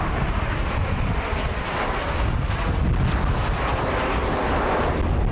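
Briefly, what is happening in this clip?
Canadair CT-114 Tutor jets of the Snowbirds team, each with a single turbojet engine, flying a display overhead.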